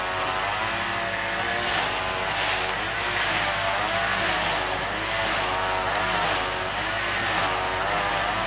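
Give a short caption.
Diesel engines of an HST's Class 43 power cars running as the train draws slowly in, a steady engine drone whose pitch wavers gently up and down.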